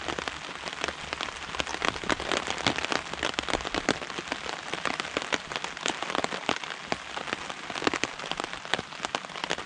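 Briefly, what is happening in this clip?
Steady rain falling, a dense, even hiss made of countless small drop hits.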